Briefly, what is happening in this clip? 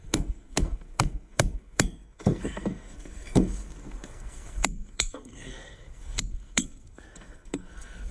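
Club hammer striking a steel bolster chisel to cut a concrete block.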